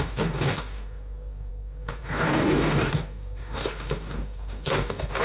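Cardboard shipping box and its packing being handled and opened: rubbing and scraping of card with a few light clicks, then a sharp knock about four and a half seconds in.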